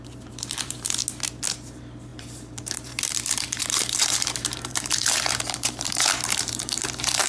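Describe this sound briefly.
A foil Topps Chrome baseball card pack being torn open by hand and its wrapper crinkled and crumpled.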